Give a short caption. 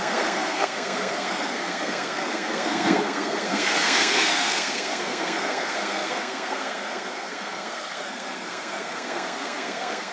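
Sea surf on a rocky shore.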